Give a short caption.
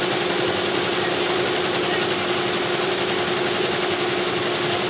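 Commercial multi-head embroidery machines running steadily, a rapid mechanical stitching sound over a constant hum.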